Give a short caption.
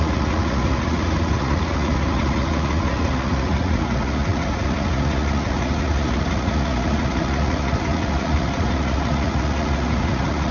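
Large vehicle engine idling steadily, most likely the emergency apparatus parked at the crash scene.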